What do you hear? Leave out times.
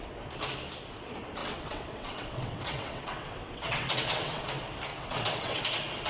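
Tension rods on a PDP bass drum being finger-tightened one by one during head tuning: irregular metallic clicks, ticks and small rattles from the rods, lugs and hoop.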